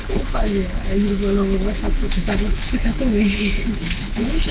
Brussels, North Station, train conversation